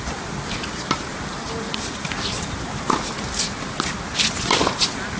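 Tennis ball being hit by rackets and bouncing on a hard court during a rally: sharp pops about a second in and about three seconds in, and the loudest crack, with a brief ring, near five seconds, with fainter taps between.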